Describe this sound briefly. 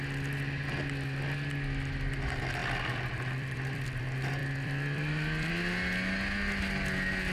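Polaris 550 snowmobile's fan-cooled two-stroke twin running under way.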